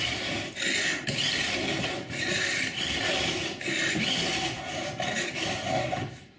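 Second-cut metal file in an edge guide rasping along a ski's steel side edge in repeated long strokes, sharpening the edge angle. The filing stops shortly before the end.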